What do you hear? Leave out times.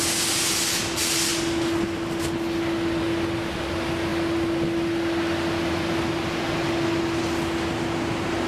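Steady machine hum and noise of a workshop, with one constant droning tone.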